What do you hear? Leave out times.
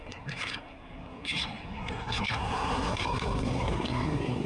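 Bicycle being pedalled on a concrete road.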